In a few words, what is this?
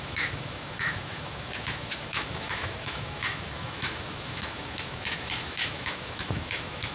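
clicks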